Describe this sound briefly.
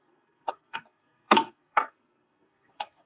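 Typing on a computer keyboard.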